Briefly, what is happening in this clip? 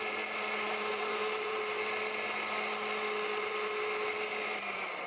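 Electric mixer grinder with a steel jar grinding chutney.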